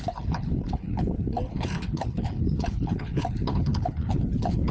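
A horse's hooves clip-clopping at a steady walk, about three hoof strikes a second, over a low rumble.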